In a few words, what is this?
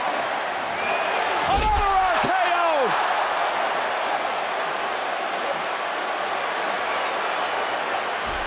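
wrestling ring slam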